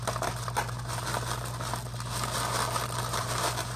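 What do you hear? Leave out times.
Small plastic bracelet beads rattling and spilling out of a round plastic bead case.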